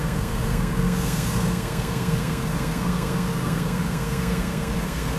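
Steady background hum and hiss with a constant faint tone, and no distinct events.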